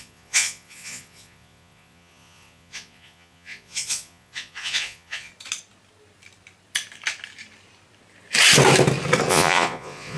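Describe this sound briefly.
Light scattered clicks.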